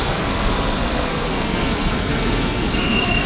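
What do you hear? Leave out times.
Steady low rumble of a car's running engine and road noise heard from inside the cabin.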